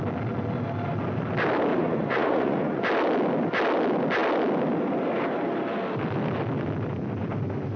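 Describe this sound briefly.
T-28 fighter-bomber in a diving attack, heard from the cockpit: a loud, steady rush of engine and wind noise.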